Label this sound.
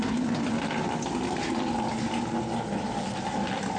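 water tap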